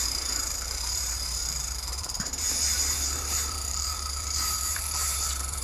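Spinning reel clicking and whirring rapidly as line is worked against a big hooked fish.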